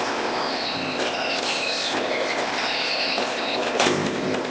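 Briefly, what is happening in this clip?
A dense, continuous barrage of New Year's fireworks: crackling bangs and firecrackers running together, with short whistling rockets gliding in pitch again and again over them.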